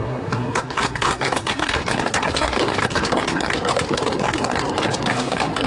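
A small group of people applauding, dense irregular hand claps starting about half a second in.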